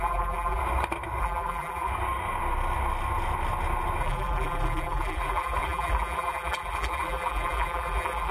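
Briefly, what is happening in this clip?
Light modified pulling tractor's engine running steadily without revving up, heard close up from on board.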